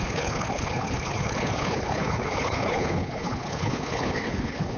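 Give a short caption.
Diesel locomotive running along the line, heard from beside its cab: steady engine and wheel-on-rail noise with clicks over the rail joints. A high whine falls slowly in pitch throughout.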